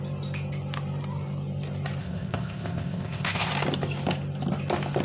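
Dolphin electric handheld massager's motor running with a steady low hum. From about three seconds in, crackling and rustling of the styrofoam packaging being handled.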